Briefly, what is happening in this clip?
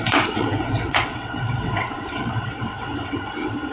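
A spoon stirring thick semolina and milk batter in a glass bowl.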